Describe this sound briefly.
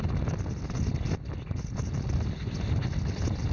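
Wind buffeting the microphone over the running noise of a moving passenger train, heard from an open coach door.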